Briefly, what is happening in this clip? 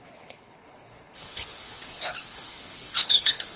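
Small green pet parrot chirping.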